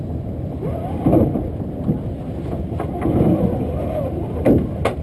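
Steady low rush of water along a small sailboat's hull, with wind on the microphone. Two sharp knocks come near the end, about a third of a second apart.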